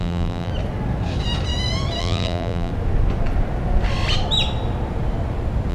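Bird calls over a steady low background rumble: a drawn-out squawking call about one and a half seconds in, then a shorter, sharper call near the end.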